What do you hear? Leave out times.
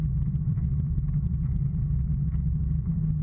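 Steady, muffled low rumble of wind and road noise on a handlebar-mounted action camera during a bicycle ride on rough asphalt.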